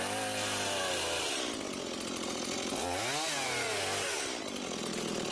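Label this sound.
chainsaw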